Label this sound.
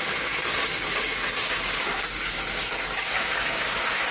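boiling pot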